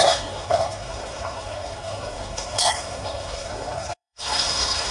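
Stainless-steel lid set down on a steel kadhai of frying green tomatoes: a loud metal clatter as it lands, a smaller knock, then a short ringing clink about three seconds in, over a light sizzle. After a brief dropout, a steadier hissing sizzle comes from the covered pan.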